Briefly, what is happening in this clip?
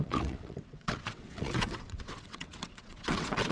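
Hard clear plastic packaging and gear clattering and crinkling as a new fish scale is unpacked by hand in a kayak.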